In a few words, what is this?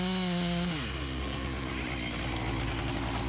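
chainsaw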